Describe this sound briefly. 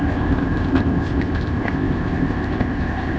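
Wind rushing over the microphone of a camera riding on a racing bicycle during a criterium, a loud, steady rush with a faint steady whine over it.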